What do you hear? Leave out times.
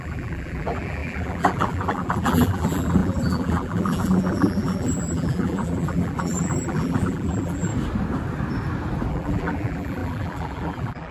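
Caterpillar hydraulic excavator running as it swings and works its arm, its diesel engine under load.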